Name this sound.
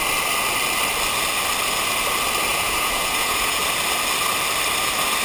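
water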